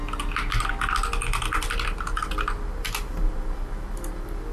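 Typing on a computer keyboard: a quick run of key clicks through the first three seconds, then a few scattered keystrokes.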